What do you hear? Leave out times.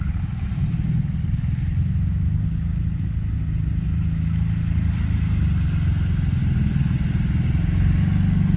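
Quad bike (ATV) engines running and revving through mud, the engine pitch rising and falling.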